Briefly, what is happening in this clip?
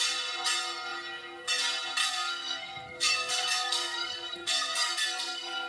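Church bells ringing.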